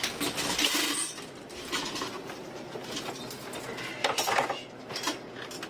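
Irregular knocks and clinks of a metal-framed bar stool being moved on a tile floor and sat on, then scattered clicks from hands at a gaming machine. The loudest group of knocks comes about four seconds in.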